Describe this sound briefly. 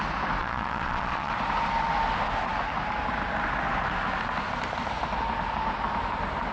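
Road traffic going by on the street, a steady noise with a thin whine held near one pitch.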